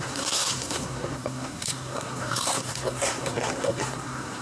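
Close-up crunching and chewing of crispy battered fried food, a quick irregular run of crackly crunches, over a faint steady low hum.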